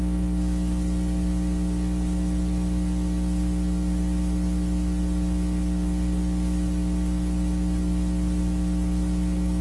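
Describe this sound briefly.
Steady electrical mains hum with a faint hiss, the only sound on a soundtrack that carries no recorded audio.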